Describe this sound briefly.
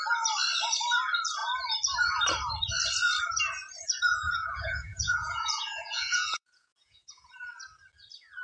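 A chorus of songbirds chirping and singing, with many short calls and gliding phrases overlapping without a break.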